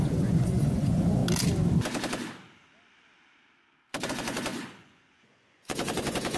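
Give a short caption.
M240B 7.62 mm belt-fed machine gun firing on automatic: a couple of short bursts.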